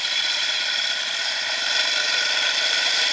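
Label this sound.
dirt bike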